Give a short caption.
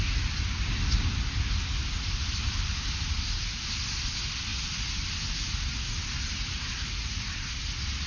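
A vast flock of common starlings in flight, their massed wingbeats and chatter making a steady rushing hiss like rain, with a low rumble underneath.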